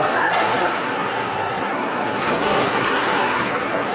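Ice hockey rink sound during play: a steady noise of skates on the ice and the arena, with a few sharp clicks of sticks and puck about two and a half and three and a half seconds in.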